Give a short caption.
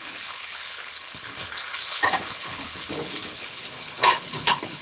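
Fish pieces sizzling steadily in hot oil in a frying pan, the fish fried to a dark brown.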